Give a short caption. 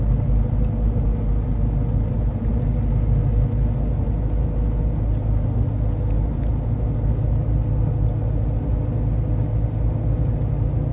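A car driving on a wet road, heard from inside the cabin: a steady low rumble of engine and road noise.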